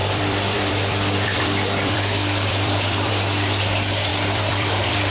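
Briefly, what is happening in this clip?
Water trickling and splashing steadily, over a constant low hum with faint higher overtones.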